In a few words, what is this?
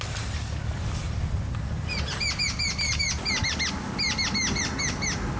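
bird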